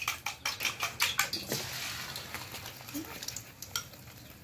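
Chopsticks clicking rapidly against a ceramic bowl as eggs are beaten, then beaten egg poured into a hot wok and sizzling from about two seconds in, the sizzle fading.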